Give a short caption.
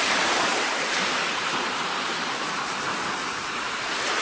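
Ocean surf: waves washing in and breaking.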